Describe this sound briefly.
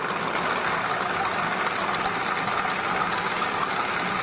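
Flex-shaft drain cleaner spinning its cable inside a blocked urinal drain line: a few knocks.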